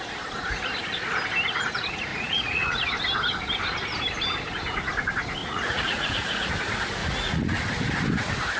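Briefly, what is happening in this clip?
Many short high peeping calls from Eurasian coot chicks begging as the adult feeds them water weed, with occasional low rumbles underneath.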